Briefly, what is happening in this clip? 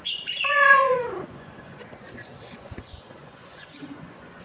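Tabby-and-white cat meowing.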